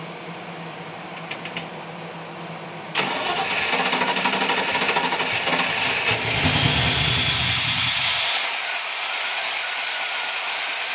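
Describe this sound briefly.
Electric radiator cooling fans running.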